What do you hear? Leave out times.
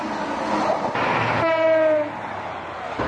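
A quick-cut run of train sounds: repeated two-tone horn blasts from diesel locomotives and units, some falling in pitch as the train passes, between bursts of engine and rail noise.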